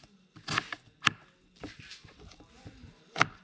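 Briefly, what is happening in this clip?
Kitchen knife chopping small onions (shallots) on a cutting board.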